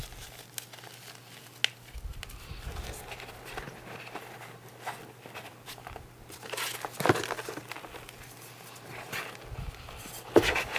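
Hand working through a tub of crumbled gym chalk powder and lumps: soft crumbly rustling and crunching, with a few sharp knocks as chalk chunks are pressed and set down. The loudest knock comes near the end.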